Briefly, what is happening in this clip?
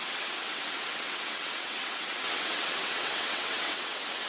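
Steady, loud rush of water pouring over a river dam, an even noise with no bird calls standing out.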